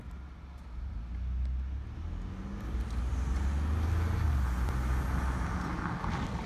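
2013 Ford F-150 with the 3.5 L twin-turbo EcoBoost V6 driving, heard from inside the cab: a steady low engine and road rumble that grows louder about one and a half seconds in and again a second or so later.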